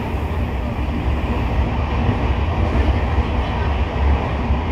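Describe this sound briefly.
Steady loud running noise of a moving express train heard at an open coach door: wheels rumbling on the track with rushing air.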